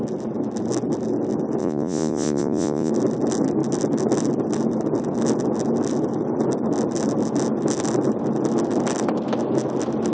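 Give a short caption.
Car driving through a rock road tunnel: steady road and tyre noise.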